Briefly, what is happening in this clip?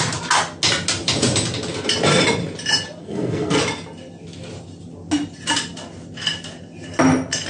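Dishes clinking and knocking as a dishwasher is unloaded.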